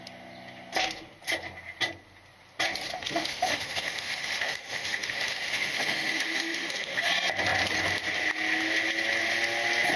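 A few knocks, then about three seconds in the Load Master Legacy rear loader's hydraulic packer starts: a steady high hydraulic whine over the truck's engine, which revs up with a rising pitch as the packer cycles.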